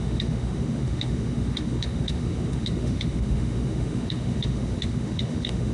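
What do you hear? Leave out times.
iPhone on-screen keyboard clicks as a text message is typed.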